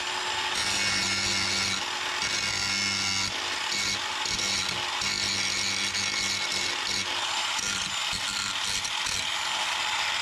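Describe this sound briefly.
Angle grinder with an abrasive disc grinding down fresh tack welds on a steel car firewall, a steady rasping grind over the motor's hum. This is the welded crack being ground smooth.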